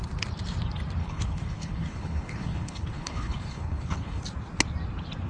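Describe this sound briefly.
Fishing pliers clicking and scraping against a hook as it is worked out of a bass's mouth: scattered small clicks.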